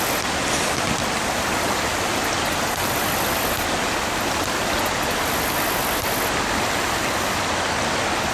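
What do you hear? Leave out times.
Steady rushing of water flowing in a shallow stream.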